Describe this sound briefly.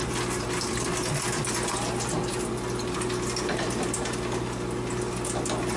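Water trickling out of a loosened plastic P-trap slip nut into a stainless steel bowl, a steady trickle with many small ticks and drips.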